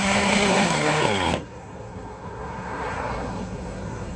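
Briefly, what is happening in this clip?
Small engine running at high revs, its pitch dipping briefly.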